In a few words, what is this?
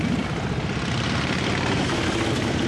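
motorcycles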